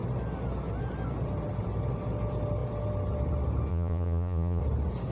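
Car in motion heard from inside the cabin: a steady low rumble of engine and tyre road noise.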